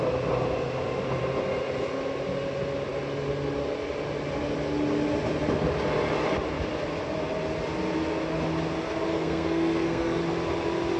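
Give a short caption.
Seibu 2000 series electric train accelerating, heard from inside the car.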